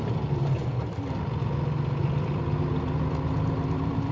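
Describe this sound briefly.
Nissan Diesel KL-UA452MAN city bus's diesel engine running under way.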